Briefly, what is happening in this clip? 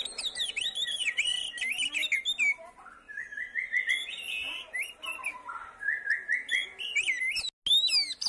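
Male Oriental magpie-robin (kacer) singing: a rapid, varied string of whistles and chirps.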